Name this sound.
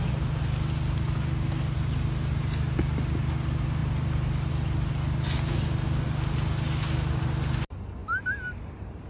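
machine hum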